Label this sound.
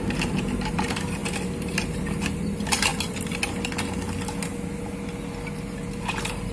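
water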